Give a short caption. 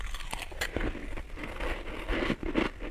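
Close-miked crunching and chewing of crushed purple ice, a dense run of sharp crackling crunches.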